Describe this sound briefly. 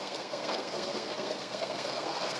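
Sliced meat and green peppers sizzling in a wok as they are stir-fried, the sizzle growing gradually louder; a steel ladle scrapes and clinks against the wok a few times as it stirs.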